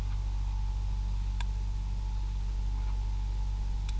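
A steady low rumble with a faint high hum over it, and two faint clicks, one about one and a half seconds in and one near the end.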